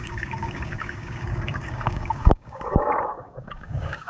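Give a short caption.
Underwater water noise: gurgling and bubbling around a camera held by an ascending freediver, with scattered sharp knocks.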